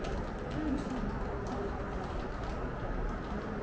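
Shop background noise: a steady hum of room noise with faint, indistinct voices and a few light clicks.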